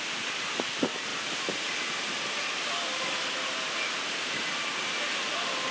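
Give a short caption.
Ocean surf breaking and washing up a beach, a steady rushing noise.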